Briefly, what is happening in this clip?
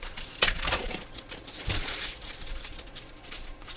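Foil wrappers of Panini Select Soccer card packs crinkling and tearing as they are ripped open by hand, in irregular sharp crackles with several louder rips.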